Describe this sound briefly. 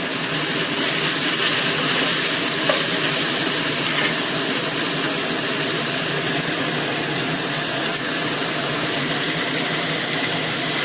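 Ground pork, garlic and snap beans sizzling in hot oil in a frying pan, a steady hiss of frying, with a few brief light knocks along the way.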